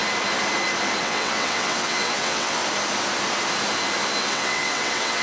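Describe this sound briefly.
Steady loud roar of a tanker's engine room machinery.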